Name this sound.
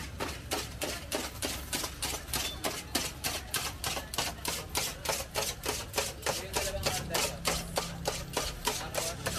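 knife chopping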